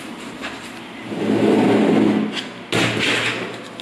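A slab of small magnetic balls sliding across a tabletop gives a low rumbling scrape that swells about one and a half seconds in and fades. About three seconds in comes a sudden brief, higher scraping rasp.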